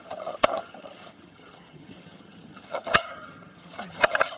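Kitchen knife slicing tomatoes on a plastic cutting board: a few sharp knocks at irregular intervals as the blade cuts through and strikes the board.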